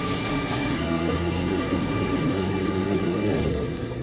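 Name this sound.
dump truck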